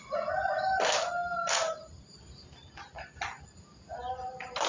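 A rooster crows: one long held call starting just after the start and lasting nearly two seconds, then a shorter call near the end. A few sharp clicks sound over it.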